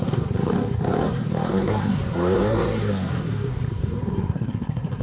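Benelli Velvet scooter's single-cylinder engine running: it is revved up and down with the throttle a few times from about half a second to three seconds in, then settles back to a pulsing idle.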